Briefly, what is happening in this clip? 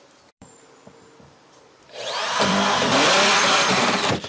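Cordless drill boring a starter hole through a plastic cooler lid.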